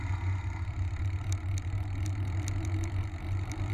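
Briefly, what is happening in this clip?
Wind buffeting the microphone of a bike-mounted camera, over the rumble of knobby mountain-bike tyres rolling on asphalt at speed. A faint hum rises and falls in pitch now and then as the speed changes.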